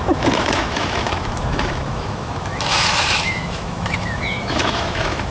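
Dried mealworms poured from a plastic bag into a plastic-bottle bird feeder, one short pour about two and a half seconds in, with faint bird chirps just after.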